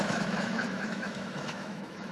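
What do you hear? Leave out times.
Children's electric ride-on toy car's small motor humming and its plastic wheels rolling on asphalt, fading as it drives away.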